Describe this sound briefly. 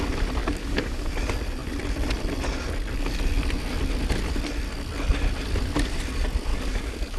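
Intense Recluse mountain bike rolling down a dirt singletrack: a steady rumble of wind on the camera's microphone and tyres on the dirt, with scattered sharp clicks and rattles from the bike going over roots and rocks.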